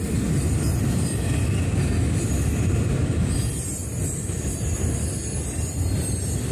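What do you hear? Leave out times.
Freight cars of a mixed freight train rolling past at speed: a continuous steel-wheel rumble on the rails, with a steady high-pitched whine from the wheels over it.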